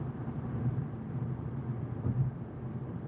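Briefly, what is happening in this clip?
Steady road and engine noise of a car cruising on a motorway, heard from inside the cabin.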